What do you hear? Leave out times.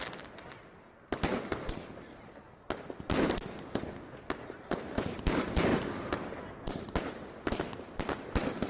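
Jorge fireworks cake firing: a rapid, irregular series of sharp launch thumps and shell bangs, with stretches of crackling hiss from the bursting stars.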